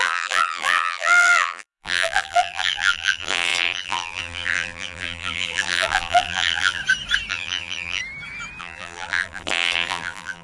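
Someone laughing, then after a short break a steady run of high, wavering chirps, cut through twice by a short, loud, hissing burst.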